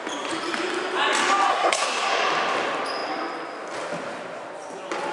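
Live ball hockey play on a hardwood gym floor: sticks and the ball knocking on the floor, with players' voices and shouts echoing in the hall; a loud shout stands out about a second in.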